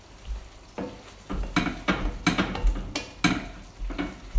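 Wooden spoon stirring a thick curry sauce in a wide pan and scraping the bottom, deglazing the browned spices. The strokes start about a second in and come about three a second, with the sauce sizzling in the hot pan underneath.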